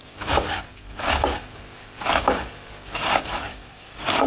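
A kitchen knife slicing an onion on a wooden cutting board, five cuts about a second apart, each a short crunch ending in a sharp tap of the blade on the board.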